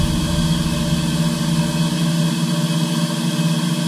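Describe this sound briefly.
DMG Mori NTX1000 CNC turn-mill running at rest, a steady machine hum with an even hiss.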